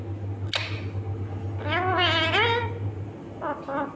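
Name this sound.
parakeet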